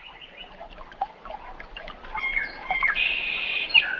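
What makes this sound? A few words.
bird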